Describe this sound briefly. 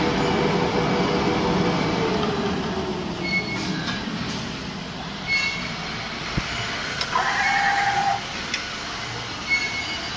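Richpeace four-side overlock and lockstitch sewing machine running.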